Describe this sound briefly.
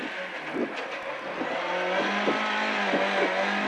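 Ford Mk2 Escort rally car's Pinto 8-valve four-cylinder engine heard from inside the cabin, working unevenly through a tight square-left corner.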